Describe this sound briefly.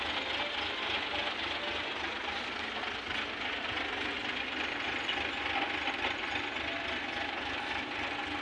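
Diesel engine of an ACE F160 pick-and-carry hydra crane running steadily under load while it lifts and carries a suspended truck body.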